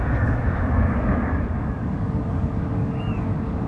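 Jet airliner's engines, a steady deep rumble; about halfway through the higher part of the noise fades and a steady hum tone sets in.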